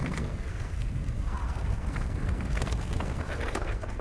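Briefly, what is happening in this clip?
Mountain bike riding fast down dirt singletrack: tyres rolling over the dirt with frequent clicks and rattles from the bike, under heavy wind buffeting on the microphone.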